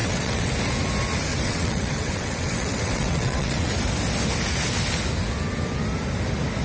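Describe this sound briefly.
Heavy surf on a rough sea: waves breaking and washing over rocks and stone jetties in a continuous rush.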